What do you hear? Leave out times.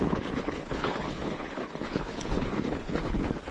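Mountain bike riding down a snowy trail: continuous tyre noise with a busy rattle of small clicks and knocks from the bike.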